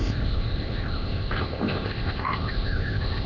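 A frog croaking a few short times over a faint steady outdoor background; the clearest call comes about two and a half seconds in.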